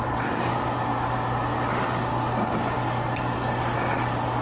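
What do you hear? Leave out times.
A person slurping ramen noodles from a small bowl.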